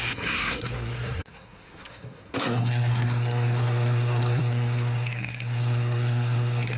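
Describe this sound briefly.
TIG welding on steel.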